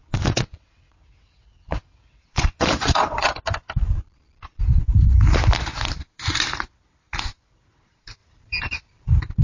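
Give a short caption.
Scattered short rustles, crunches and knocks from footsteps and brushing through dry grass and brush, between long near-quiet stretches.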